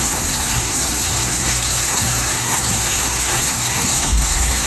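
Flour-coated chicken pieces deep-frying in a pot of hot oil: a steady sizzling hiss of the bubbling oil. A brief low bump about four seconds in.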